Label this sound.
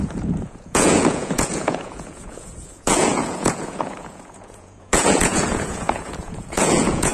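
fireworks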